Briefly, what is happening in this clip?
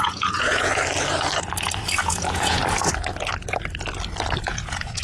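Edited run of close-up food-preparation sounds: a kiwi being peeled, crunchy handling and liquid pouring and dripping into a cup, cut off abruptly between clips.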